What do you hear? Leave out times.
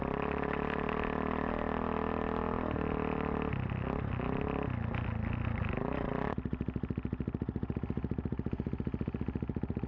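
Big-bore 440 Suzuki DR-Z400S single-cylinder four-stroke, with a freshly rebuilt top end and a full Yoshimura off-road exhaust, running under way off-road, its revs rising and falling with the throttle.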